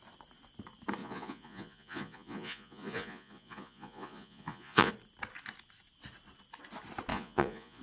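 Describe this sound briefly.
Cardboard router box being handled and opened by hand: scattered taps, scrapes and rustles.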